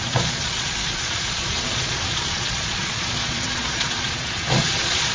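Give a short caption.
Chicken of the woods mushroom pieces frying in hot butter in a non-stick pan.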